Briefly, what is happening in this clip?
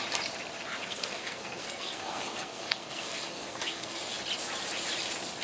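Dog gnawing a chew treat: faint, scattered clicks and crunches of teeth working on the chew.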